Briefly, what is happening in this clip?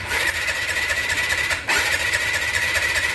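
Motorcycle electric starter cranking the engine with the spark plug out and a compression gauge in the plug hole, so the engine turns over without firing during a compression test.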